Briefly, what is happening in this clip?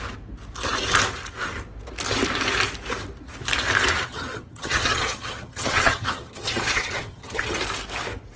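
Hands squishing a blue clear slime, making faint wet clicks and pops.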